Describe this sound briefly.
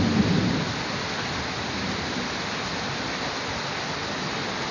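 Steady rain falling, with thunder rumbling in three short swells.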